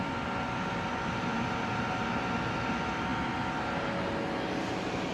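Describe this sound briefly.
Cooling fans of a homemade Peltier mini air conditioner running: a steady whirring hiss with a few faint steady whining tones.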